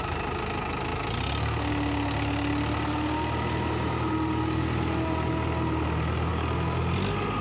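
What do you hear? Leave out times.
Mahindra 575 DI tractor's four-cylinder diesel engine running steadily under load as the tractor works to get out of mud.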